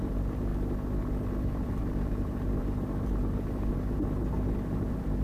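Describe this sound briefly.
Aquarium pump running with a steady hum.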